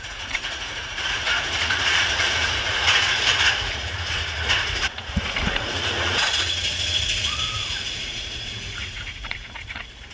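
Big Thunder Mountain Railroad mine-train roller coaster running along its track: a rushing roar of wheels and air with a low rumble underneath, loudest in the first half and easing off, with a few clicks near the end.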